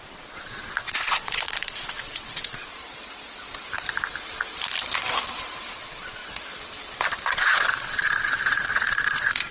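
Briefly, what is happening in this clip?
Intermittent clinks, knocks and rustles of metal carbide-lamp parts being handled and set into a plastic bucket of citric acid solution for a rust-removal soak.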